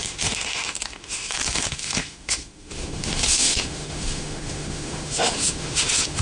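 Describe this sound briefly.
Foil wrapper of a Magic.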